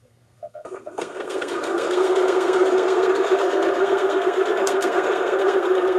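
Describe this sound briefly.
Electric sewing machine stitching invisible-zipper tape onto upholstery-weight fabric.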